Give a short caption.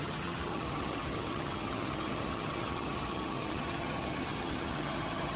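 Mahindra Novo 655 DI tractor's 3.5-litre in-line four-cylinder diesel engine running steadily.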